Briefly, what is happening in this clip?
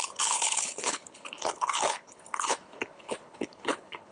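Close-miked eating: crisp crunching and chewing of a deep-fried spring roll, many short crackling crunches throughout.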